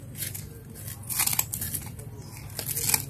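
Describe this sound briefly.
Scissors snipping through fresh banana leaf.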